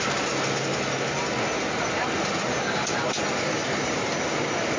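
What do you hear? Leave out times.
Inside a moving bus.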